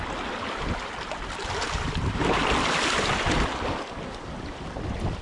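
Wind buffeting the microphone over sloshing water, swelling louder for a couple of seconds about two and a half seconds in.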